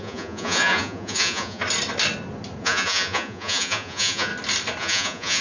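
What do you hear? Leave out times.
Hand ratchet wrench clicking in long runs of quick strokes with a few short pauses, as bolts are worked on an engine block.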